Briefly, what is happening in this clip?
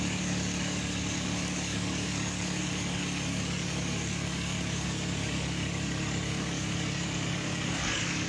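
Motorcycle engine of a tricycle (motorcycle with sidecar) running steadily while riding along the road, with wind and road noise over it.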